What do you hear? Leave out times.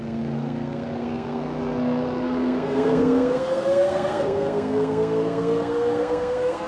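Motorcycle engine accelerating through the gears.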